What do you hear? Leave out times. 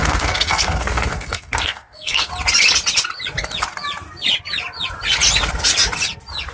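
A flock of caged budgerigars chattering and chirping, in loud bursts with short lulls between.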